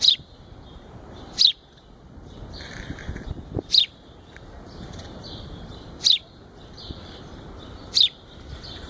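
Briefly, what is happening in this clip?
Fledgling sparrow calling.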